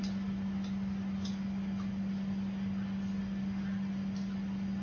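A steady low hum, unchanged throughout, with a few faint soft clicks of someone eating by hand: chewing and lip smacks.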